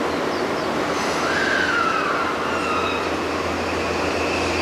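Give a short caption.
Odakyu 5000-series electric train starting to pull away from the platform.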